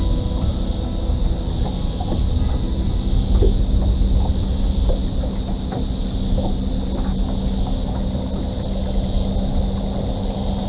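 Steady high-pitched drone of insects from the shoreline trees, with a low rumble underneath.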